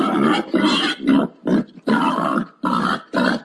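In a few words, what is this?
wild boar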